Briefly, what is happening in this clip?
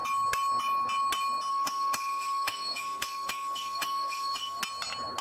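Blacksmith's hammer striking a red-hot iron bar on an anvil in quick runs of blows, the anvil ringing with a steady high tone.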